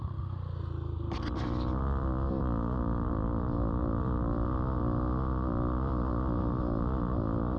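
Yamaha TT-R single-cylinder four-stroke dirt bike engine chugging at low revs, then picking up after a couple of sharp clicks about one and a half seconds in and running at a steady, higher speed as the bike rides along.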